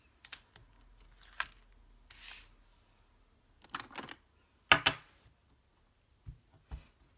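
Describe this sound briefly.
Clear plastic stamp case and acrylic stamping block being handled: scattered light clicks, taps and plastic rustles.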